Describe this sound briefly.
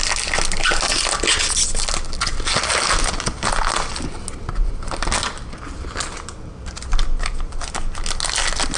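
Foil wrappers of Panini Prizm basketball card packs being torn open and crinkled by hand, in irregular crackling, tearing strokes.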